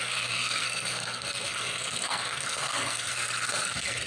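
Small battery-powered light-up toy car running along a flexible plastic track: its little motor whirring and its wheels rattling steadily over the jointed track pieces.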